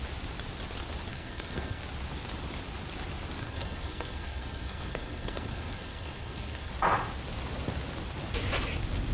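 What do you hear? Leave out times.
Steady light rain, a soft even hiss.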